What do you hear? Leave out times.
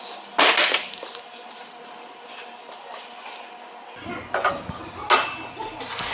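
Irregular sharp metallic clicks and clinks of hand tools working on a differential carrier as its ring gear bolts are torqued.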